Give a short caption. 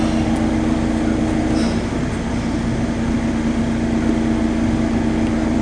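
Low steady hum of a home oxygen concentrator.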